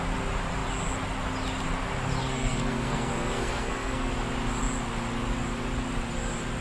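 A steady low drone of several held tones, with a couple of short high bird chirps that slide downward a little over one and a half and two and a half seconds in.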